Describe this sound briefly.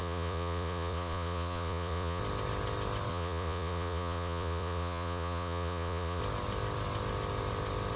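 Viair 450 12-volt air compressor running steadily together with the idling engine of a 1998 Chevy C1500 pickup, pumping up a converted fire-extinguisher air tank as its pressure climbs past about 120 psi.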